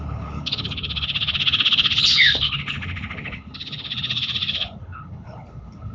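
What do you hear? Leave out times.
Common iora (cipoh) singing.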